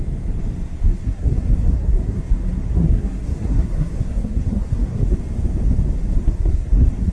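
Wind buffeting the microphone of a moving motorcycle: a continuous low rumbling rush that swells and dips, with the motorcycle's road and engine noise mixed in.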